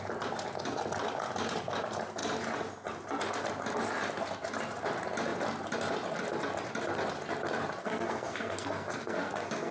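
Metal spoon stirring a thick mixture of cooked rice, moong dal and jaggery syrup in a pot, with an irregular stream of scraping and small knocks against the pan.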